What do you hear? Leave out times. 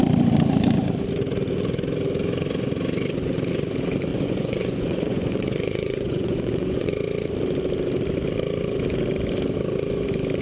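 Mini bikes' small single-cylinder Briggs & Stratton flathead engines running at speed.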